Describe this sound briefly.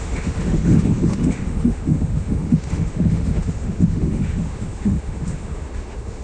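Small sea waves washing in over a rocky shoreline, with gusts of wind rumbling on the microphone.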